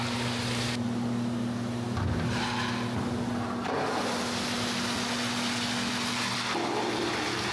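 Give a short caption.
Sliced onions frying in hot oil in a large aluminium pot, a steady sizzle with the ladle stirring, a few knocks against the pot and a steady low hum underneath.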